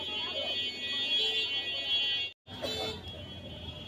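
A high-pitched electric vehicle horn held steadily for about two and a half seconds. It cuts out for a moment and then sounds again more weakly for about a second, over street traffic and voices.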